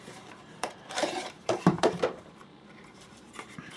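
Hard polycarbonate OtterBox phone case and plastic belt-clip holster clicking and knocking together as they are handled. There are several sharp clacks, most of them between about one and two and a half seconds in, and one more near the end.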